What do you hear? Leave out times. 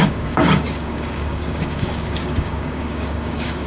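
Kitchen knife slicing tomatoes on a wooden cutting board: scattered soft knocks as the blade meets the board.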